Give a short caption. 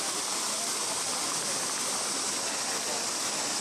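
Steady rushing of shallow river water flowing over a rocky bed, an even hiss with no breaks.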